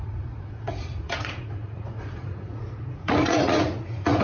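Steel kitchen utensils knocking together: a couple of light taps about a second in, then several loud, ringing metallic clanks near the end.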